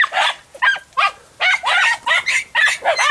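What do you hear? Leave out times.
Podenco andaluz hunting dogs yelping rapidly and without let-up in the brush, giving tongue while hunting a rabbit.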